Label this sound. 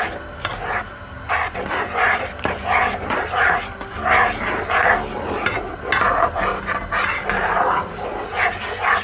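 stirring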